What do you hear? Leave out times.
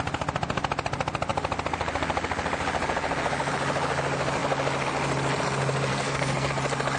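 Small helicopter running with its rotor turning.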